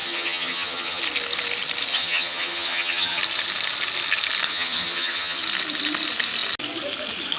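Flour-coated chicken pieces deep-frying in hot oil in a wok: a steady sizzle full of fine crackling, with one sharper pop about four and a half seconds in.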